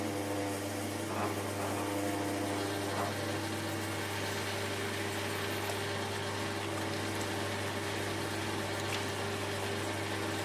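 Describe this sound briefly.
Shimpo RK10 electric potter's wheel running with a steady hum while wet hands rub against the spinning clay as the bowl is thrown.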